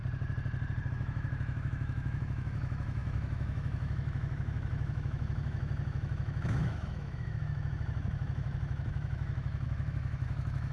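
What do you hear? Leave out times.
A 2018 Ducati Multistrada 1260's 1262 cc V-twin idling steadily.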